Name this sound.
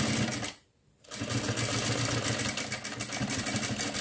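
sewing machine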